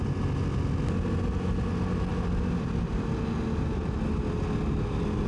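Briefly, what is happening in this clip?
Access Shade 850 Xtreme quad's engine running steadily at cruising speed, with wind noise on the microphone.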